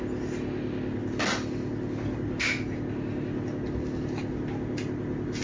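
A utensil clicking and knocking lightly against the brownie tin a few times while chocolate frosting is spread, the clearest knock about a second in, over a steady low hum.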